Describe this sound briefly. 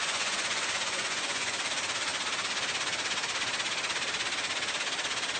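Track-mounted rock jaw crusher plant running under load: a loud, steady, dense clatter of rock tumbling over steel and breaking.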